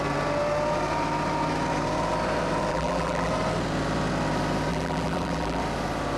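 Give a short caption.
TYM 2515H compact tractor's diesel engine running at working speed while the tractor digs at trees. Its pitch sags and recovers several times as load comes on and off.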